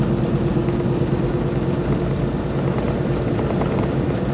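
Semi-truck's diesel engine and road noise heard from inside the cab while driving: a steady, even low drone.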